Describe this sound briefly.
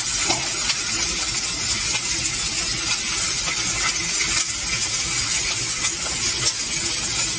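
Flour-dusted Atlantic herring frying in hot oil in a pan: a steady sizzle with scattered small pops and crackles.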